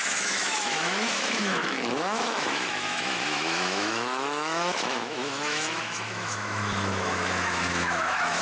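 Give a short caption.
Rally cars passing at speed one after another, their engines revving hard and dropping with each gear change and lift on the throttle.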